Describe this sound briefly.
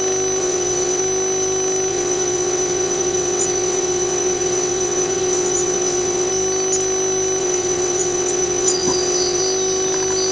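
Steady electrical hum and high whine from a nest-box camera system.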